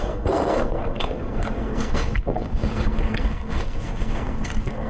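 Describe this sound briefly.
Close-miked eating sounds.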